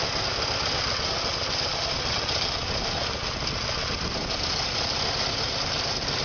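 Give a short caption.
1962 Gravely LI walk-behind tractor's single-cylinder engine running steadily at idle, with an even, rapid firing beat. The owner thinks it is running too rich.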